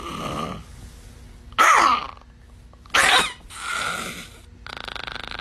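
Chihuahua growling over its toy bone, broken by two sharp yelping barks that fall steeply in pitch, about one and a half and two and a half seconds in, then a steady growl from about four and a half seconds in.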